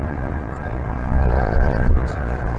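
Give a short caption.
Large helicopters' turbines and rotors growing steadily louder as the aircraft come in and settle on the grass.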